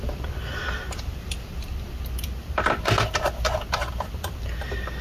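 Small scattered clicks and taps of a screwdriver and screws being worked into a laptop's plastic bottom panel, with a cluster of sharper clicks about two and a half seconds in.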